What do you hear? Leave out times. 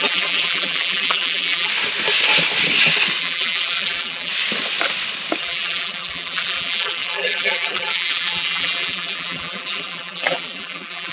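Food sizzling in a skillet over a campfire, with a utensil scraping and clicking against the pan as the food is spooned out.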